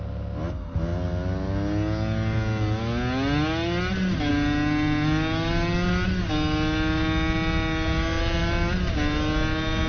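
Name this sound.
motorcycle engine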